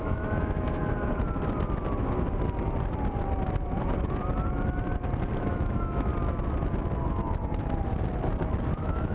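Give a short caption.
Fire engine's siren sounding while the truck drives.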